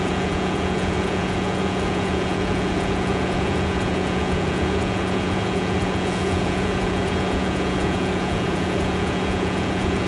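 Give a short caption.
A steady mechanical drone with a constant low hum, like a motor or engine running at a fixed speed.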